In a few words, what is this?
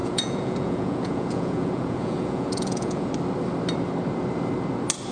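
torque wrench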